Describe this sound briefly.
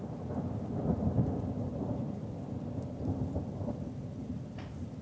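Thunder rolling.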